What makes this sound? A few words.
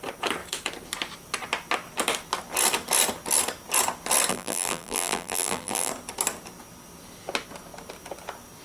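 ratchet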